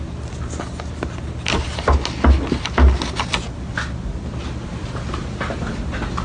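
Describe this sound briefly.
A handful of sharp taps and knocks as a paint-covered vinyl record is handled and set down on a plastic cup.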